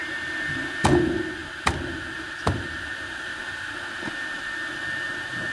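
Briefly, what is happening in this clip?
Homemade electric firewood cutter running with a steady hum and a constant high whine, its cutting wheel biting through pine logs in a series of short, loud cuts.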